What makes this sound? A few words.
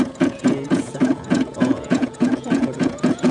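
embroidery machine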